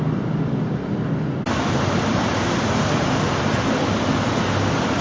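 Steady rush of wind and sea water, changing abruptly about one and a half seconds in to a louder, brighter rush.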